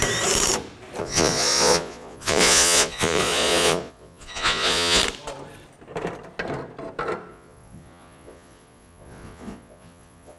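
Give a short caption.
Screws being taken out of a thermoelectric wine cooler's sheet-metal back panel.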